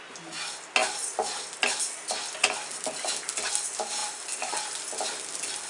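Wooden spatula stirring coriander seeds as they roast in a little hot oil in a non-stick kadai. From about half a second in come scraping strokes about twice a second, over a light sizzle.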